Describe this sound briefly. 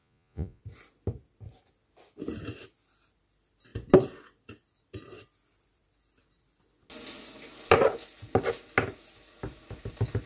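Wet hands patting and slapping minced fish into cutlets, in short irregular clusters with brief quiet gaps, and now and then a knock against a plastic bowl.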